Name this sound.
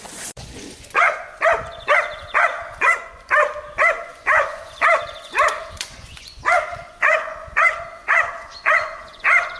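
dog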